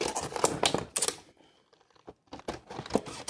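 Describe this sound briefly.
A clear plastic blister pack with a cardboard backing being pried and pulled open by hand: bursts of crinkling, crackling and tearing with occasional knocks.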